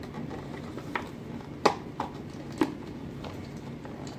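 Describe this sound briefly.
Plastic toy parts of a Rescue Bots playset clicking and knocking as they are handled and fitted together.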